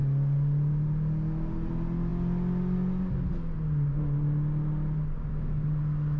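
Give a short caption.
Renault Sandero RS's 2.0-litre four-cylinder engine heard from inside the cabin under acceleration.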